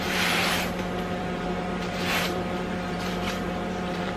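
Steady hum of a washing machine running close by, with two short soft swishing noises, one about half a second in and another around two seconds in.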